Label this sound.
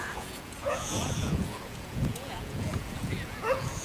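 dog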